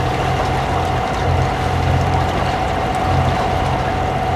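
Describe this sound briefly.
Beneteau Oceanis 40 sailboat under way at low speed.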